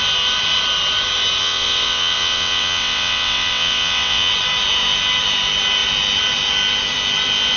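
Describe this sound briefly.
Mini rotary polisher with a small foam pad running steadily against car paint: an even electric motor whine that does not change.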